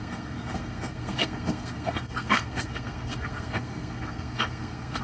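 Hand chisel paring wood in a small recess: light scraping and ticking strokes, with two sharper clicks about one and a half and two and a half seconds in.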